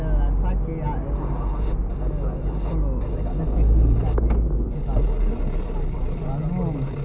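Low rumble of road and engine noise inside a car cabin while driving slowly in town traffic, heaviest about halfway through, with indistinct voices talking over it.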